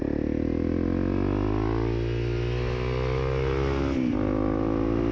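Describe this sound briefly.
Honda CRF250L's single-cylinder four-stroke engine under way, with its pitch climbing and falling again and again as the rider accelerates and backs off through the curves.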